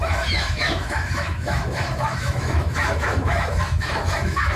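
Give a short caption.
A cow being hand-milked from both sides at once: milk squirting in quick, rhythmic streams into metal pails.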